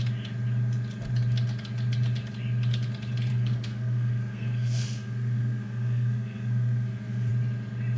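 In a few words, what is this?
hum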